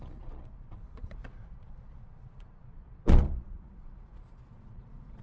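A car door being shut: one heavy thud about three seconds in, with soft rustling and small knocks of handling before it.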